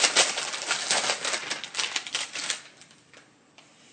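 Plastic candy bag crinkling and rustling as it is handled, a dense run of crackles that stops about three seconds in.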